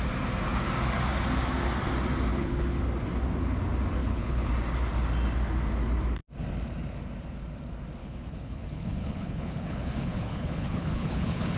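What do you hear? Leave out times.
Heavy diesel trucks passing on a highway.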